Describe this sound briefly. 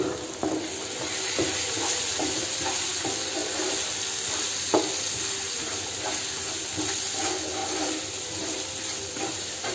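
Onion, tomato and coconut masala sizzling in a nonstick frying pan while a wooden spatula stirs it, with frequent short scrapes and taps against the pan over a steady frying hiss.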